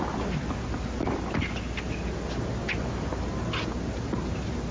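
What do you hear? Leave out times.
Tennis ball being struck back and forth by rackets in a baseline rally on a hard court.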